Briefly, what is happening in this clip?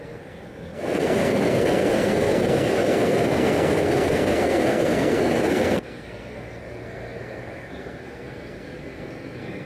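Canal water rushing through the gap left by a partly removed temporary dam: a steady, loud rushing noise in two long stretches that cut in and out abruptly, with quieter background between.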